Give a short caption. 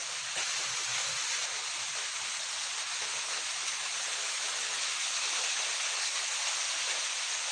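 Rain falling steadily, a continuous even rushing hiss.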